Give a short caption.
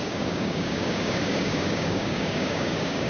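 Ocean surf breaking and washing into a rocky cove.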